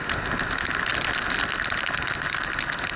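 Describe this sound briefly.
Wind rush and rain on a motorcycle-mounted action camera at road speed: a steady hiss thick with the crackle of raindrops striking the camera.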